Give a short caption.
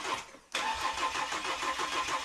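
Ford Barra inline-six engine turning over on its starter motor without firing, because the fuel pump is disconnected; it is being cranked to build oil pressure.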